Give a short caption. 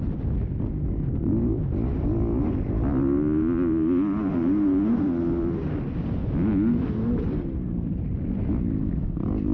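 Motocross dirt bike engine revving hard and backing off over and over as it is ridden around the track, the pitch climbing through each run and dropping when the throttle is shut.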